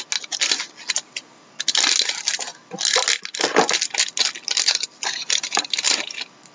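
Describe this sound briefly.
Plastic wrapping and a foil card-pack wrapper crinkling and tearing in irregular crackly bursts as a box of hockey cards is unwrapped and the pack inside is opened, with light knocks of the cardboard box.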